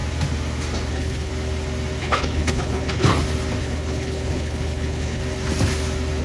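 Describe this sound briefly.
A metal spatula spreading sauce on a pizza base in a stainless-steel tray, with scattered sharp clicks and taps of metal on metal. Under it runs a steady low hum.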